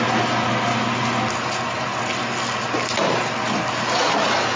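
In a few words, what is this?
kitchen equipment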